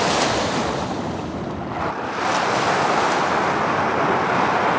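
Small waves washing up onto a sandy shore, a steady hiss of surf. It eases off, then a fresh wave rushes in about two seconds in.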